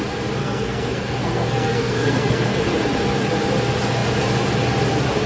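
Steady mechanical hum of a supermarket's refrigerated display cases and ventilation, several fixed tones over a low even noise.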